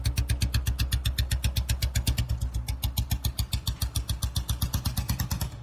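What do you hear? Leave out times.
Royal Enfield motorcycle's single-cylinder four-stroke engine running at low revs close by, its exhaust beating out a fast, even train of pulses.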